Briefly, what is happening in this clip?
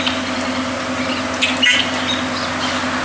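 Steady low drone of the icebreaker CCGS Griffon's engines carrying across the water.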